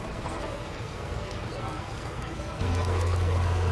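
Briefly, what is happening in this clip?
Water from a tiered leaf fountain pouring and trickling from leaf to leaf into the basin.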